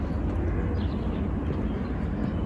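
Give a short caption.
Small birds chirping, many short high chirps scattered through the whole stretch, over a steady low outdoor city rumble.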